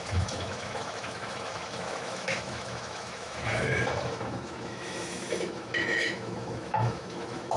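A metal spoon and a pan lid clinking against a frying pan on a gas stove: a handful of short, light clanks spread over several seconds, over a faint steady hiss.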